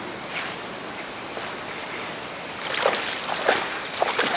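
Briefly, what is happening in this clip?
Steady high-pitched chorus of insects with a slight pulsing.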